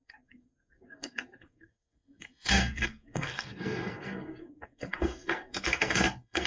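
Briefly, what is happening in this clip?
Clicky SMK dome-with-slider keyswitches of a Canon TypeStar 4 keyboard being typed on fast.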